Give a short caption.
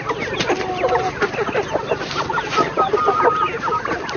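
A flock of young chickens, about three months old, clucking and calling continuously, many birds at once with overlapping short calls and a few longer ones.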